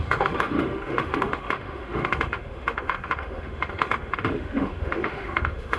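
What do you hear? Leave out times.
Off-road motorcycle ridden slowly over bumpy rock and grass, its engine running at low revs with a few brief revs. The bike clatters and rattles repeatedly as it goes over the bumps.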